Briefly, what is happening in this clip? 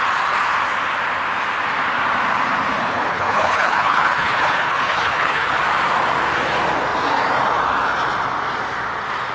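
Steady jet engine noise from an Airbus A380's four engines as the airliner rolls out along the runway after touchdown.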